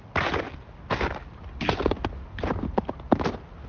Sound effects > Human sounds and actions
Snow Walk
Boots walking through both icey and soft snow.
snow, walk, walking